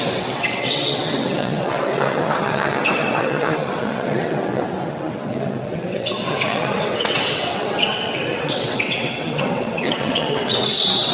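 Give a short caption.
Badminton doubles rallies in a large indoor hall: repeated sharp racket strikes on the shuttlecock and players' footwork on the court, over crowd chatter.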